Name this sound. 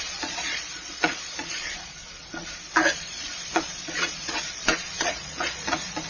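frying food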